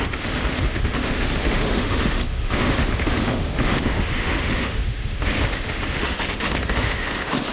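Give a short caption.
Wind buffeting the handlebar camera's microphone and a downhill mountain bike rattling as its tyres run over loose dirt and rocks on a fast descent.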